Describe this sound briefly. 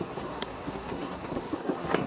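Motorboat running on the water, with water splashing against the hull and wind buffeting the microphone.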